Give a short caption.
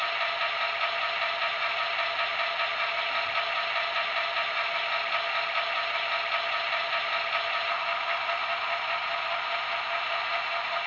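Sound decoder in a Y class model locomotive playing a recording of an EMD 6-645 diesel prime mover running steadily, with a rattling, knocking beat. Through the model's small speaker it sounds thin, with little bass.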